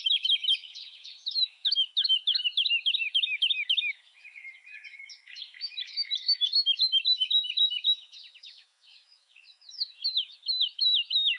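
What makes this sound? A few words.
parakeet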